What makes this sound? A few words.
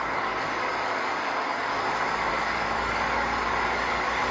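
train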